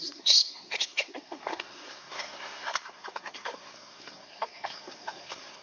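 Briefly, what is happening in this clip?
A steady, high, thin insect buzz.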